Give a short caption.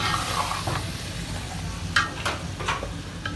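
A metal spoon scraping and clinking against the inside of a metal pot as chicken pieces are stirred, with a steady sizzle of frying in oil underneath.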